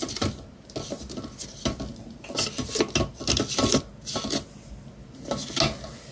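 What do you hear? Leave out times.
Light rustling and crackling of a woven bamboo basket of lettuce leaves being handled: a run of irregular soft clicks.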